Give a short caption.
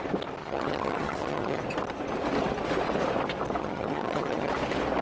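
A 4x4's tyres crunching over a rough mountain-pass dirt track.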